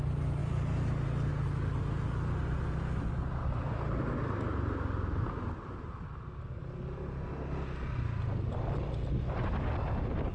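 Motorcycle engine running at a steady idle, then pulling away and running under way, with wind buffeting the microphone in the last few seconds.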